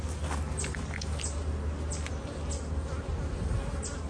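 Honey bees buzzing steadily around an opened hive, with a few faint short high clicks.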